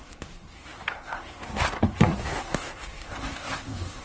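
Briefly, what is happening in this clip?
Wiping and scraping debris from the bottom of a stainless-steel dishwasher tub with a damp paper towel: irregular rubbing with scattered taps and knocks, a few of them louder.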